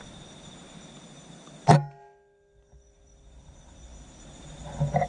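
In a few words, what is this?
rifle shot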